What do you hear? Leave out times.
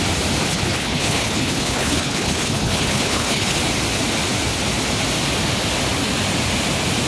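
Water spilling over a low dam weir and churning in the river below: a steady rushing sound.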